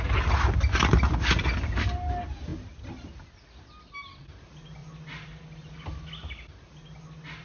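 Open safari jeep's low rumble and rattling dying away as the vehicle slows and stops about three seconds in. After that, birds give short scattered chirps in the forest over a faint steady low hum.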